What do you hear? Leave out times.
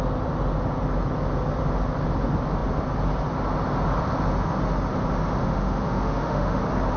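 A heavy diesel truck engine idling steadily, a low even hum.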